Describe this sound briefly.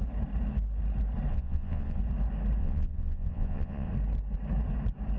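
Road traffic on a dual carriageway, with cars and vans passing close by a moving bicycle, heard as a loud, steady low rumble. Wind buffets the handlebar camera's microphone with irregular thumps.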